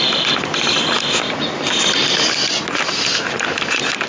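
Thin stream of motor oil trickling from a Corvette's drain hole into a plastic drain pan, with scattered small splashes and clicks. A high insect chirring comes and goes behind it.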